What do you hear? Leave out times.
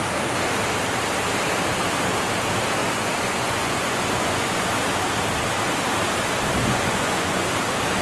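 Waterfall plunging into its pool: a steady, even rush of falling water.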